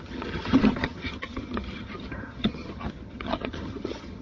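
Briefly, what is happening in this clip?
Plastic parts of a Flymo Speedi-Mo 360C lawnmower's grass box being handled and clipped together: scattered clicks and knocks, with garden birds chirping now and then.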